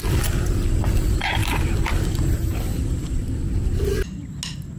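Fire crackling and popping under a smoking heap of leaves covering crabs and potatoes, irregular sharp pops over a low steady rumble. The sound drops out about four seconds in, leaving two sharp clicks near the end.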